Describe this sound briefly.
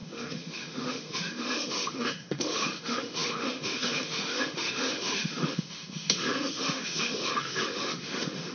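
Oil heating in a steel wok over a crackling wood fire.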